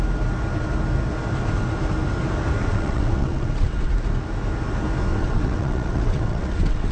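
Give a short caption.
Inside a Reva G-Wiz electric car on the move: a loud, steady low rumble of road and tyre noise.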